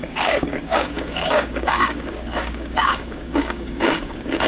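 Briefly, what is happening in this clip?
A person chewing a full mouthful of food, with many small crisp crunches.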